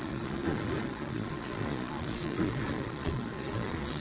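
Low steady background hum, with one sharp tap a little over three seconds in from paper lottery tickets being handled and set down on a wooden table.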